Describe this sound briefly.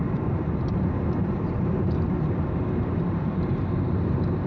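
Steady road and engine noise inside the cabin of a car moving at highway speed.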